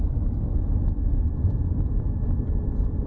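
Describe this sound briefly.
Steady low road and engine rumble of a moving car, heard from inside the cabin.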